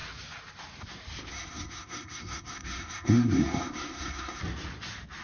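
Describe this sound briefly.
A hand rubbing and scraping over a spray-painted, laser-etched ceramic tile lying on cardboard: a scratchy rubbing full of small ticks.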